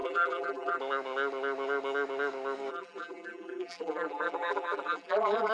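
A man humming long held notes with his mouth closed around a cheek swab, stepping between a few pitches, each note with a quick regular wobble.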